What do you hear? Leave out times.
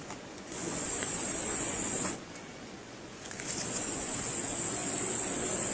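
A cricket-type insect's high-pitched, steady trill, heard in three long bouts with short pauses between them.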